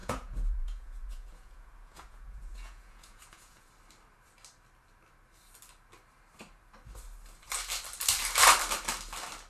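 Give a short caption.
A stack of baseball trading cards handled and flipped through by hand: light clicks and ticks of card edges sliding past each other.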